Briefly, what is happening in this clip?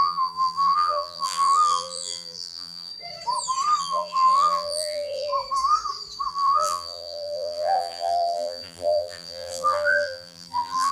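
Spotted doves cooing: several birds give repeated short coo phrases that overlap one another. Small birds chirp high above them, and a steady high tone runs underneath.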